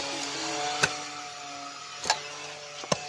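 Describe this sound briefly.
A hoe's blade chopping into grassy soil, digging for earthworms: about five sharp, irregularly spaced strikes.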